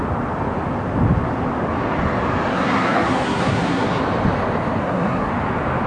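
Airbus A320 jet engines on final approach, a steady rushing drone that grows louder and brighter about two and a half seconds in, with wind rumbling on the microphone and one brief gusty thump early on.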